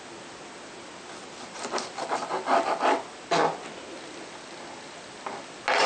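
A kitchen knife sawing through raw chicken breast on a plastic cutting board: a quick run of rubbing, scraping strokes, then one more stroke. Near the end comes a single sharp knock, the loudest sound.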